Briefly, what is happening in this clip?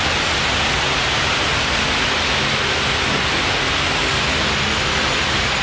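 Steady rushing air noise of a running wall-mounted fan, with a faint low hum.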